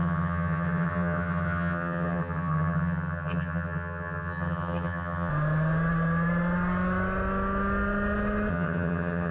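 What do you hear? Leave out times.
Restricted 125cc IAME X30 two-stroke TaG kart engine at full throttle.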